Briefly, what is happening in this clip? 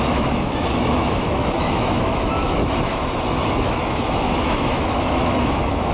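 Freight train of flat wagons loaded with long rails passing through a station, its wheels running over the track with a steady heavy rumble and evenly repeated clacks.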